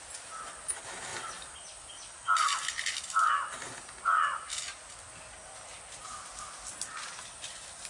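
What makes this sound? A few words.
crow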